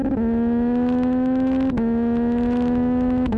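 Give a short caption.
Yamaha MT-09 SP's 890 cc inline-three engine under hard acceleration, the exhaust note climbing and dropping briefly at each of several quick upshifts.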